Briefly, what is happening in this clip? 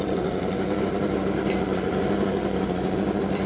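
Two drag-racing motorcycles' engines at the starting line.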